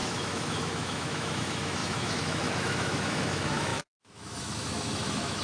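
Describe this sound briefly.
Steady outdoor background noise with a low hum and a few faint, short, high chirps.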